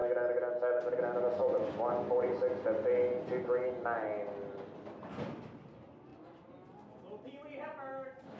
A man is talking during the sale of the cattle in Saint Joseph, Missouri.
The cattle is passing by, people are bidding and buying the cows by auction.
Sound recorded by a MS setup Schoeps CCM41+CCM8
Sound Devices 788T recorder with CL8
MS is encoded in STEREO Left-Right
recorded in may 2013 in Saint Joseph, Missouri (USA).